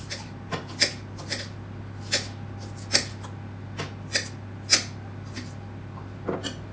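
Knife slicing green onion on a hard cutting board: about a dozen sharp, irregular clicks of the blade striking the board, roughly one every half second, stopping about six and a half seconds in.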